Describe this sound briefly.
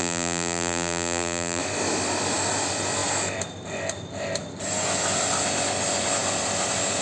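High-pressure jet washer running, a steady motor whine with water spray hissing onto a split-AC cross-flow blower wheel.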